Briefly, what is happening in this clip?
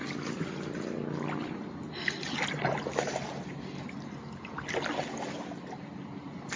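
Kayak paddle strokes: water trickling and splashing off the double-bladed paddle as the kayak moves along.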